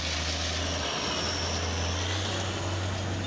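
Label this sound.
dump truck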